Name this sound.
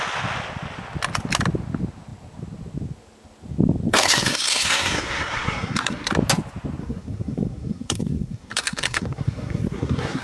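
rifle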